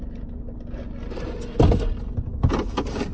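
A steady low hum, then about halfway through a knock followed by rustling and light clicks as a paper takeout bag is reached for and handled.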